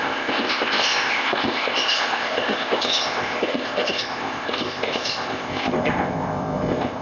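Hankyu Kyoto Line electric train running at speed, its wheels clattering over rail joints and points in many irregular clicks. A deeper rumble builds near the end.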